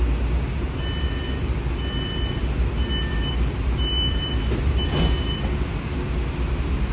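Streetcar door-closing warning beeps: a two-tone beep repeating about once a second, five times, as the doors close before the car moves off. Beneath them is the low steady hum of the car's interior, and a short rushing noise comes near the last beep.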